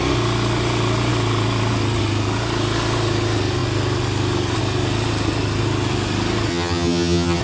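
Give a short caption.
Dirt bike engine running at low, fairly even revs while it rides a trail, with no big revving or stops.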